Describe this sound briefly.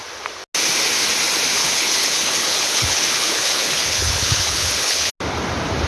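Steady rushing of a waterfall and its stream, broken by several abrupt cuts.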